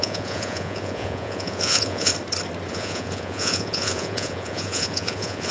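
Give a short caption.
Plastic gear cube puzzle being turned quickly by hand during a speed solve: an irregular run of clicks and clatter from its turning layers and gears.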